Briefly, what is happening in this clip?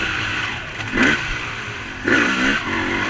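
Dirt bike engine heard on board.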